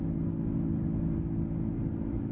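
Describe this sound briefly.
Boeing 747-400's General Electric CF6 turbofans at takeoff power, heard inside the upper-deck cabin: a loud, steady engine noise with several droning tones.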